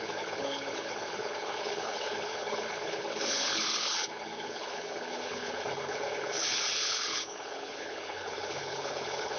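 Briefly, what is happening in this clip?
Electric-motor-driven wire-making machine running steadily with a continuous rasping, rubbing noise.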